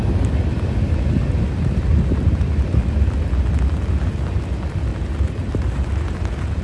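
Norfolk Southern train rumbling by in a heavy downpour: a steady low rumble under the hiss of pouring rain, growing gradually quieter.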